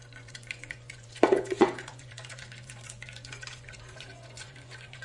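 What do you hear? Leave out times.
Blended corn-and-milk mixture draining through a plastic sieve into a stainless steel bowl while a wooden spoon stirs in the sieve, with faint light clicks throughout.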